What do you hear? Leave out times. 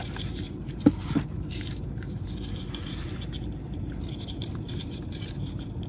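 A cat crunching dry kibble from a shallow dish.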